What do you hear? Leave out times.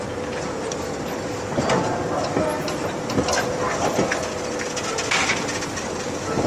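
A train of heavy steel-works slag-ladle wagons rolling slowly on rails, with a continuous rumble and clatter of wheels and running gear.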